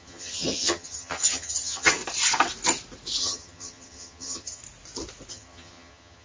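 Paper and cardboard rustling and sliding as a kraft-paper folder is handled and opened out, in quick scraping bursts through the first three seconds, then a few light clicks and taps.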